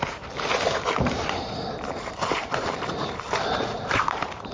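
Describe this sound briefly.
Clear plastic film being peeled off a foam tool tray and scrunched up by hand, crinkling and crackling.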